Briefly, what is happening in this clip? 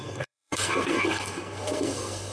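A metal spoon clinking and scraping against a steel pressure cooker as cooked khichdi is scooped out and served onto a plate, in scattered sharp clicks.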